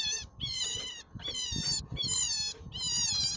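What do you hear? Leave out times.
Domestic fowl calling over and over.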